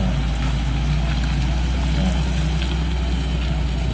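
UAZ Patriot SUV driving slowly through a shallow muddy puddle, its engine running steadily at low revs with a steady low rumble.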